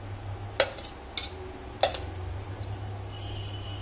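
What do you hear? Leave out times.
A metal spoon scraping and clinking against the inside of a steel pressure cooker while stirring melting ghee into oil, with a few sharp knocks of the spoon on the pot.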